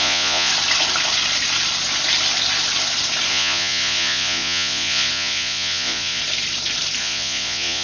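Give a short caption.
Peeled boiled eggs frying in hot oil in a karahi: a steady sizzle with dense crackling that slowly dies down.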